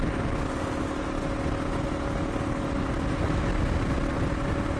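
Motorcycle engine running at a steady cruise, heard from the rider's seat, with an even hum that holds its pitch under heavy wind rumble.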